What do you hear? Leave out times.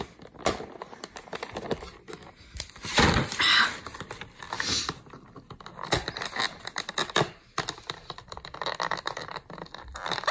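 Long fingernails scratching, tapping and picking at the cardboard door of a Kinder advent calendar, struggling to prise it open. Irregular scrapes and clicks.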